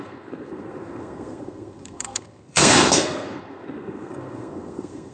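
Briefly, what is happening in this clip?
AR-15 rifle firing single .223 shots.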